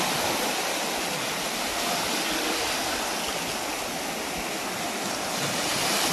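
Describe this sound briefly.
Sea surf breaking and washing onto a beach.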